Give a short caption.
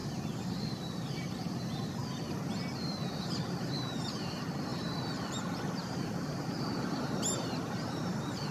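Small birds chirping again and again in short calls over a steady, low distant rumble.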